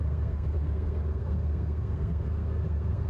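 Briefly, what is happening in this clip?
A car driving steadily: a constant low rumble of engine and road noise that keeps an even level throughout.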